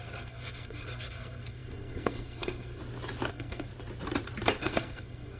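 Trading cards and their packaging being handled: scratchy rustling and small clicks, with a few sharper clicks about four to four and a half seconds in, over a steady low hum.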